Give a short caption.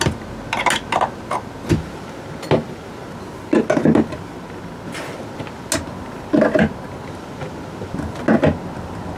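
Steel ER20 collets being handled and set into a 3D-printed PLA collet carousel: a string of irregular light clicks and knocks, some in quick pairs.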